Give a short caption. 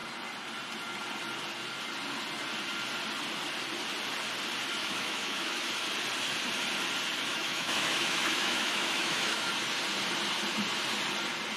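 H0-scale model freight train, a Roco Taurus electric locomotive with eight four-axle tank wagons, rolling along the track.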